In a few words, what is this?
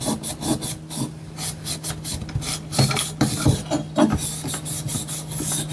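abrasive pad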